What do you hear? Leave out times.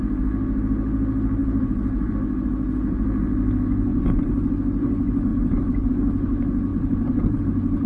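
A 4x4 vehicle's engine running steadily: a low, even drone with a few faint knocks now and then.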